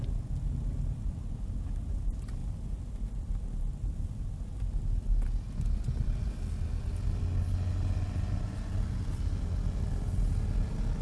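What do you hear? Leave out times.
Car in motion heard from inside the cabin: a steady low rumble of engine and tyres on the road.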